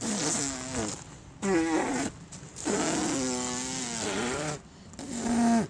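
A boy's wordless vocal noises: four strained, breathy bursts, several falling in pitch, with the third held for about two seconds.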